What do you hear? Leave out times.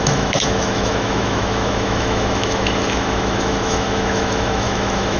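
Eggshells tapped against the rim of a metal bowl as eggs are cracked into it.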